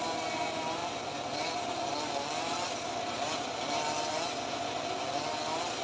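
Homemade engine-driven circular saw running continuously while ripping a board of hard, dry acacia, its engine note wavering up and down as the blade takes the load.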